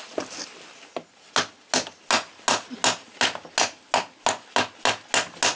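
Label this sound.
mallet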